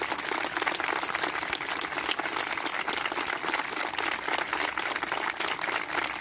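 Large crowd applauding, many hands clapping at once.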